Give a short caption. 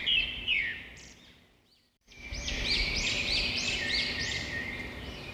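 Birds singing in woodland.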